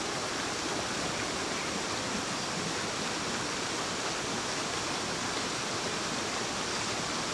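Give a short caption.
Small waterfall pouring steadily into a rocky pool, a constant rush of water.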